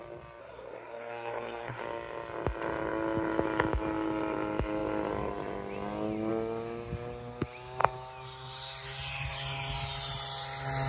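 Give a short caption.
Twin electric ducted fans of a Freewing F-18 RC jet whining in flight.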